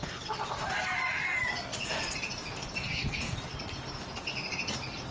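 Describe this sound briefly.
Rustling and knocking as white foam boxes are lifted and handled.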